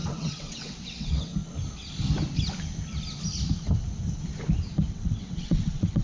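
Canoe being paddled on a calm lake: water swishing and lapping against the hull, with several sharp knocks in the second half. Birds chirp throughout, most busily in the first few seconds.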